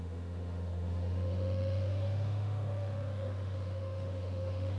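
Cargo truck's engine running steadily as the truck drives along a sandy track, with a low drone that grows louder during the first couple of seconds.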